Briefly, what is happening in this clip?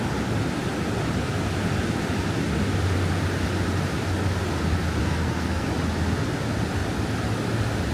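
Ocean surf washing onto a beach: a steady, even rush of noise.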